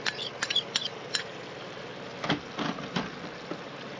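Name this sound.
frying pan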